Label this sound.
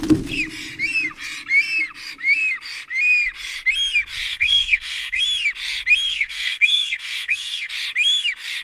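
black stork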